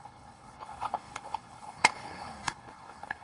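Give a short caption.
Scattered sharp metal clicks and taps from a Zippo lighter and its metal tin box being handled and closed on a wooden stump, about a dozen in all.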